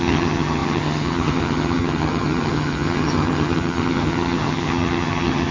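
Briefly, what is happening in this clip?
Diesel engines of two JCB 3DX backhoe loaders running steadily under load while they dig soil with their backhoe arms, a constant drone.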